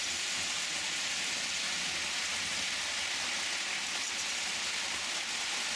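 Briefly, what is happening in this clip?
Lionel O-gauge electric toy train running on three-rail track: a steady, even rushing noise.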